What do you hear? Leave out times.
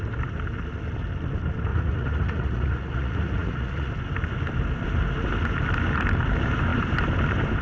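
Gravity racer (soapbox car) rolling downhill on wet asphalt, with no engine: tyre rumble and wind rush grow steadily louder as it gathers speed.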